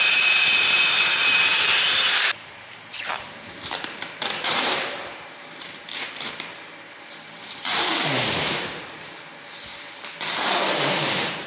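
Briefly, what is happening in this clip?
Handheld circular saw cutting a plastic PS sheet.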